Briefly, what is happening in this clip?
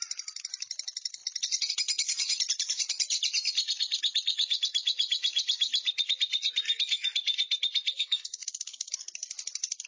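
Fischer's lovebird giving its long 'ngekek' chatter: a rapid, shrill run of notes without a break.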